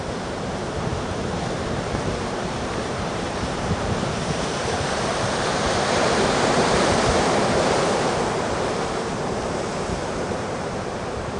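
Heavy hurricane surf breaking and washing over a rock jetty, a steady rushing roar that swells into a louder wave crash about halfway through. Wind buffets the microphone throughout.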